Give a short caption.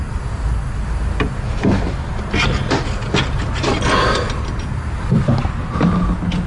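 Scattered metallic clinks and knocks of hands and tools handling parts under a Jeep's engine bay, a few sharp knocks in irregular clusters over a steady low hum.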